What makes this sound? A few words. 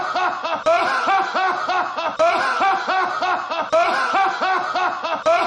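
laughter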